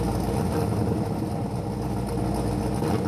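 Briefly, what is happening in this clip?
C4 Corvette's LT4 small-block V8 through a straight-through exhaust with only the stock resonator.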